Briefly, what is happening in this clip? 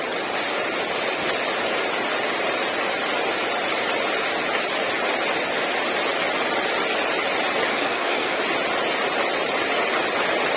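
Steady rain falling, an even hiss without breaks that builds slightly in loudness over the stretch.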